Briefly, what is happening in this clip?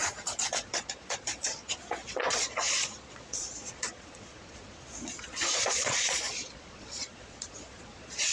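Magazine paper rustling softly as it is handled and its pages are turned by hand, in short spells with quiet gaps between.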